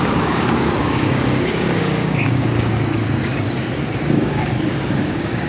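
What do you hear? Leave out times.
Steady low rumbling background noise, with faint indistinct voices mixed in.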